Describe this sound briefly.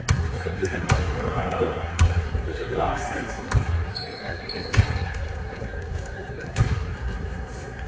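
A basketball bouncing on a hardwood gym floor, about six irregular bounces with deep thuds, ringing in a large gym, over players' chatter.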